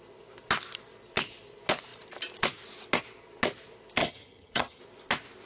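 Hammer repeatedly striking the plastic case of a motorcycle CDI box, about two sharp blows a second, smashing it open.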